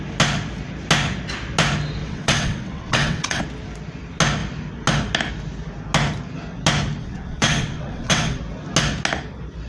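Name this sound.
blacksmith hammer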